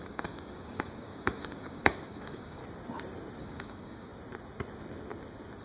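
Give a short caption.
Plastic coin tube holding silver coins handled in the hands: faint scattered clicks.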